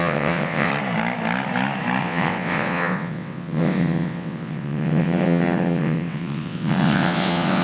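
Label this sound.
ATV engine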